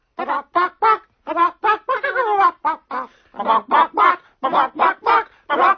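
Chicken clucking, in a run of short pitched clucks about two to three a second, louder from about three and a half seconds in.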